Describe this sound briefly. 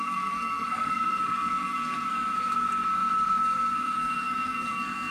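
Audio from an amateur radio transceiver's receiver: several steady tones held over a low hum, a signal being tuned in and shown on the computer's waterfall display.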